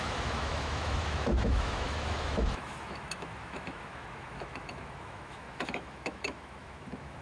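A couple of dull thumps over a steady low rumble, then after a break a few light metallic clicks of a wrench tightening a battery terminal clamp.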